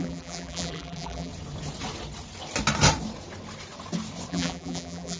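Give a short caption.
Dishes being washed by hand in a metal sink: irregular clinks and clatter of utensils against each other and the sink, with scrubbing and splashing water.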